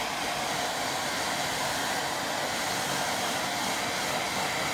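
Handheld hair dryer running steadily, blowing air onto a watercolour painting to dry the wash.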